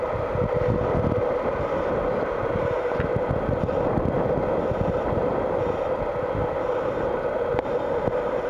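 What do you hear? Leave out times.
John Deere 5820 tractor's diesel engine running steadily with a constant hum, while wind buffets the microphone.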